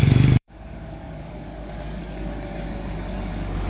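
Diesel engine of a loaded Mitsubishi Fuso light truck labouring up a steep climb, growing steadily louder as it comes close. Less than a second in, an earlier, louder engine sound cuts off abruptly.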